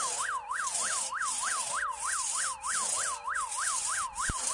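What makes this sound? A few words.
hand saw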